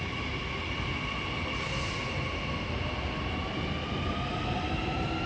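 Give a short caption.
Double-deck RER A electric multiple unit pulling away from the platform: its traction motors whine in several tones that rise in pitch as it accelerates, over a heavy rumble of wheels on rail. A few short hisses cut through.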